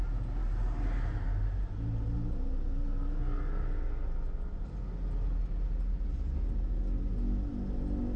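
Truck engine running, heard from inside the cab as the truck rolls slowly: a steady low rumble that settles into a more even note near the end.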